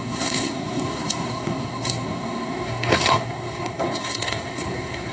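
Dry leaves crunching underfoot: scattered crackles and rustles, with one louder crunch a little past three seconds in.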